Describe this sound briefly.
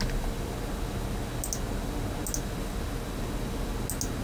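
Irregular clicks of a computer keyboard and mouse, some single and some in quick bunches with pauses between, over a faint steady low hum.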